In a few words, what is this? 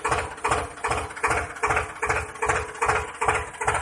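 tractor engine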